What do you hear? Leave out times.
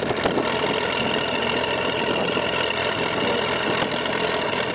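IMT 533 tractor's three-cylinder diesel engine running steadily as it drives.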